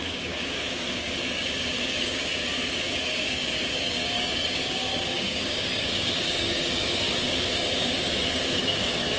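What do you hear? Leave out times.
Eurocopter EC135 T2i helicopter starting up on the ground: the twin turboshaft engines' whine rises in pitch as the rotor spools up, growing steadily louder.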